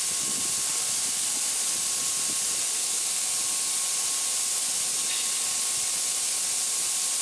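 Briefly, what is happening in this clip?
A steady loud hiss with a thin steady whine running through it, from the equipment at a grain train's unloading pit. A few faint knocks come now and then as the wagon's discharge door is worked.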